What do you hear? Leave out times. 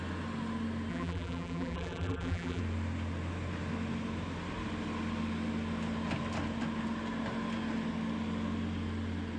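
Bobcat skid steer's diesel engine running steadily as it works a squeegee scraper along the barn alley.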